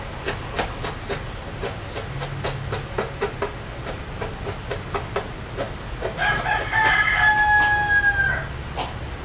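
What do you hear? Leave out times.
A kitchen knife mincing garlic on a cutting board in a steady run of quick strokes.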